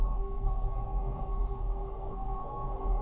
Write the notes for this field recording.
Abandoned gas station. Geophone on pillar holding the roof